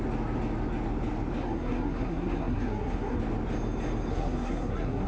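Class 47 diesel-electric locomotive's Sulzer twelve-cylinder engine idling with a steady low hum.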